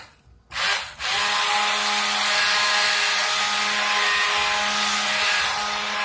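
Electric stick blender running in a crock pot of hot-process soap batter, mixing the lye water into the oils. It cuts off briefly just after the start, gives a short burst about half a second in, then runs steadily with a constant motor whine.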